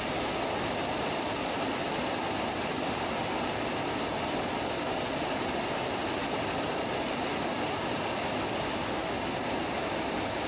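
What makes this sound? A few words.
water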